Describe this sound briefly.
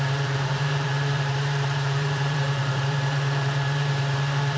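Countertop blender motor running at a steady pitch, blending a creamy liquid rice punch mixture.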